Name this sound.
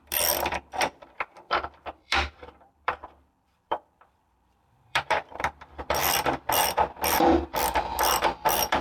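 ratchet wrench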